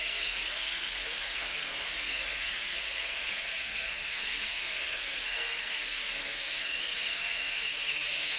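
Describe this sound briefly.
J Perkins Twister quadcopter's small electric motors and propellers buzzing steadily as it hovers and flies about, with a high whine that wavers slightly in pitch as the throttle changes.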